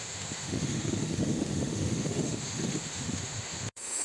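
Heavy rain falling steadily, with water gushing from roof drain spouts onto the street; about a second in, a rougher, lower rush joins. Near the end the sound cuts out for an instant and comes back as rain with a brighter hiss.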